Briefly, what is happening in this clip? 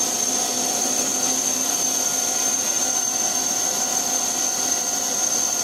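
Steady drone of polythene-sheet factory machinery running.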